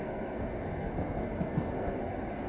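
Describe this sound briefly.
Passenger train running at steady speed, heard from inside the carriage at the window: a loud, continuous rolling noise of wheels on rails without a distinct clickety-clack beat.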